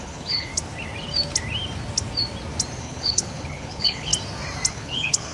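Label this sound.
songbird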